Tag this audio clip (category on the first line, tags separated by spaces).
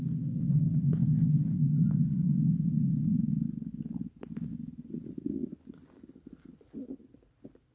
Sound effects > Human sounds and actions
hungry upset growl Phone-recording stomach